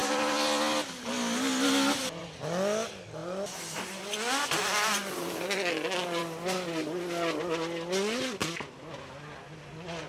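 A car engine revving, its pitch sweeping up and down again and again, with a single sharp crack about eight and a half seconds in.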